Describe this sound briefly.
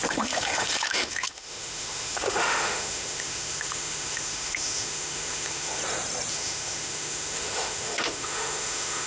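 Steady high-pitched chorus of insects.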